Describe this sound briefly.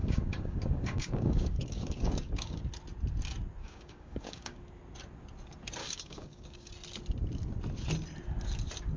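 Repeated metallic clinks and rattles of climbing hardware (carabiners, rope grab and lanyard clips) knocking against steel antenna pipe mounts, over a steady low buffeting of wind on the microphone.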